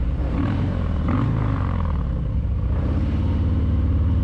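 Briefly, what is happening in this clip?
Harley-Davidson Fat Boy's 117 cubic-inch V-twin engine running under way at low street speed.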